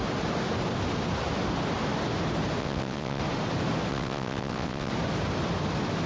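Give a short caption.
Steady, unbroken rushing of ocean surf breaking on a sandy beach, heard from the top of a cliff.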